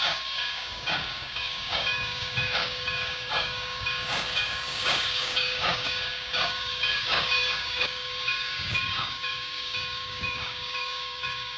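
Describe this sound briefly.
Steam locomotive hissing steam.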